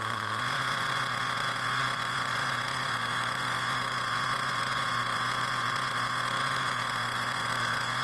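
Ansmann BigBlock .28 nitro engine in a 1/8 Virus 2.0 buggy running steadily with a high-pitched whine, on its first tank of break-in.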